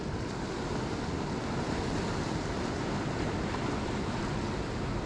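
Steady wind rumbling on the microphone, mixed with the wash of sea surf.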